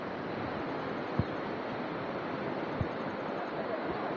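Steady rushing outdoor ambience, wind or nearby river water, with three soft low knocks about a second and a half apart.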